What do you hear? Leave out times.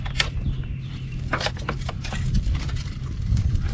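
Irregular clicks, taps and rattles of a car's wiring harness and plastic connectors being pulled out of the dashboard and handled, over a low steady rumble.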